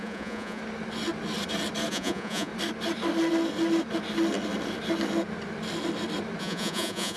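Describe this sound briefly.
A wood lathe running with a steady hum while a turning tool cuts the spinning resin shift knob and its timber neck, a scraping rasp that swells and eases as the tool is worked along.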